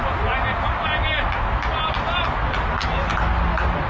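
Short high chirps and calls, several in quick succession, over a steady low background hum.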